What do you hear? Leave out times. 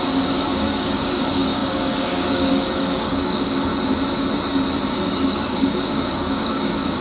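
Steady hum in the driver's cab of an NS Sprinter train.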